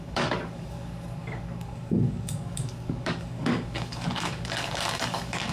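Sharp clicks and light taps of small fly-tying tools and materials being handled at the vise: one loud click about half a second in, a duller knock about two seconds in, then a quickening run of small clicks and ticks over the last few seconds.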